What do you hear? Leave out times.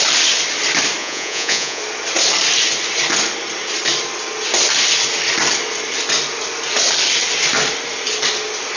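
Hot Wheels Altitude Crash track set's battery-powered booster running with a steady motor whir.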